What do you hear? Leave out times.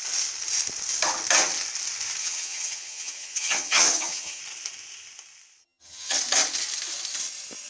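Grated potato pancake sizzling as it fries in oil in a non-stick pan, with a metal spoon and a spatula scraping and knocking against the pan several times.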